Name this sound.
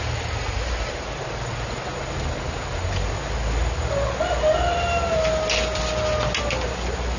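rooster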